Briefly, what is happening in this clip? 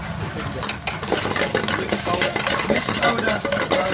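Stir-frying in a carbon-steel wok: mushrooms, peas and onions sizzle in hot oil while a metal ladle scrapes and clacks against the wok again and again, over a steady low rumble.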